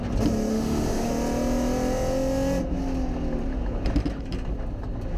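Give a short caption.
Rally car's engine heard from inside the cabin at stage pace, revving up and dropping back with each gear change.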